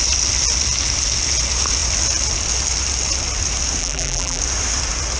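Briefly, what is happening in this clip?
Eel pieces sizzling in a small pot on a camp stove: a steady high hiss that slowly dies down.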